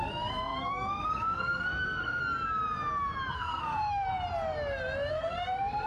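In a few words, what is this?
siren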